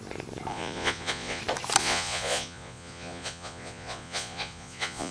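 Scattered clicks and brief rustles of a kitten being handled close to the microphone.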